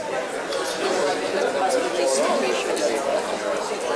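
Audience members talking among themselves in small groups, many voices overlapping into a steady murmur of chatter.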